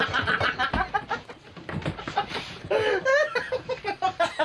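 Men laughing together, a quick run of ha-ha pulses that eases off briefly about two seconds in and then picks up again.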